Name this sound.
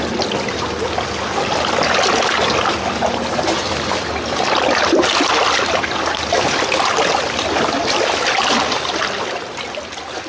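waves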